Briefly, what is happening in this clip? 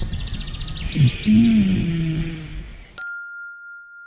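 A noisy opening with low swooping tones.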